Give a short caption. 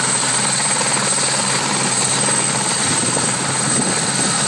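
Police helicopter running on the ground with its main rotor turning, a steady rotor and engine sound with a thin high-pitched whine held at one pitch.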